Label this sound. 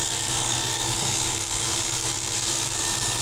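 hair clipper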